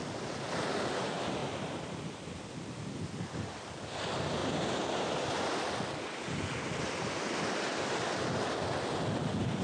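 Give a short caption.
Surf breaking on a sandy beach.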